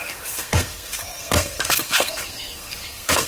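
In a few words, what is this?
kitchen knocks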